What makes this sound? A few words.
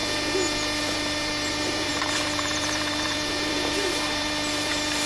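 hum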